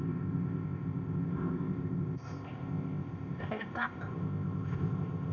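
Steady low road and engine rumble inside a moving car, with a brief break about two and a half seconds in.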